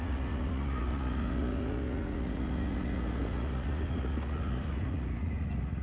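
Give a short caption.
ATV engine running under way on a trail.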